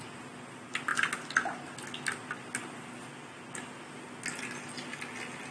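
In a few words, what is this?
strainer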